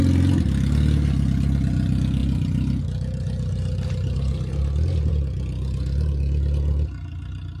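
Motorcycle engine running at low revs. The revs fall away at the start, then it runs steadily with small rises and dips, and it becomes much quieter about six and a half seconds in.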